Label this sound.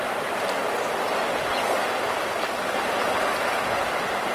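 river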